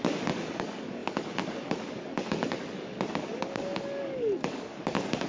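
Aerial fireworks bursting: an irregular run of sharp pops and crackles, several a second.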